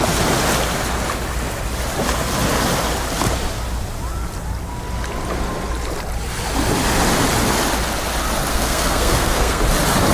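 Sea waves washing onto a beach in two long swells, one near the start and a longer one in the second half, with wind rumbling on the microphone.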